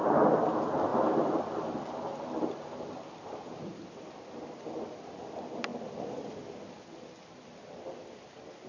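Thunder from a storm passing overhead: a loud rumble breaks about half a second in, then rolls on in weaker swells as it fades. Rain falls steadily throughout.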